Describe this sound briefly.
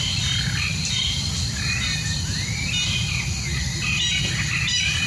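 Forest ambience: birds chirping in many short calls over a steady high insect drone, with a constant low background rumble.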